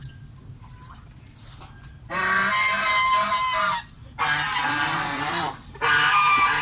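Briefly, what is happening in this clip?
Domestic poultry calling loudly: two short calls.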